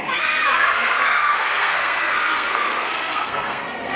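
A large audience of children shouting a greeting back together in answer to a call, a dense mass of high voices that thins out near the end.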